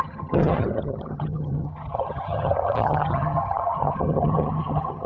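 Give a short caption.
Muffled underwater gurgling and bubbling picked up by an action camera under the sea surface as a swimmer blows bubbles, with a couple of louder surges.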